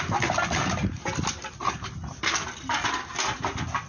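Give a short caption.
Plastic bottles, cans and plastic bags being rummaged and sorted by hand: irregular clinks, clatters and crinkling rustles.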